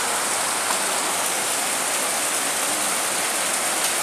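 Steady pouring rain, an even hiss with no breaks.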